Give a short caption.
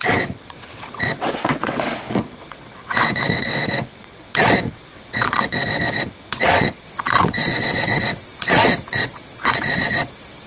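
Lego Power Functions electric motor whirring in short runs with a steady high whine, started, stopped and stepped through speeds from the speed remote. Sharp plastic clicks from the remote's dial and stop button fall between the runs.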